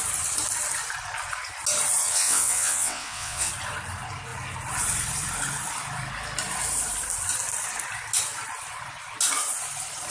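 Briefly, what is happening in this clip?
Colocasia (taro) leaves and stems being stir-fried with chicken in a wok: a sizzle that swells and fades as the greens are turned.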